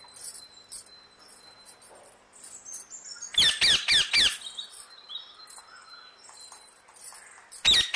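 A bird calling: a quick run of about five loud, squeaky calls around three and a half seconds in, and three more near the end, over faint high chirping.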